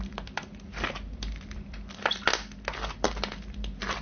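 Soft clay-based butter slime being pressed and kneaded by hand, giving a run of irregular small clicks and pops, with a few louder ones about halfway through.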